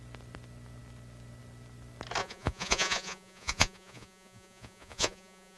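Sharp cassette boombox being worked by hand: a cluster of plastic clicks and rattles from the cassette deck as the tape is put in to play, then a sharp click and, a little later, another as the deck's keys are pressed.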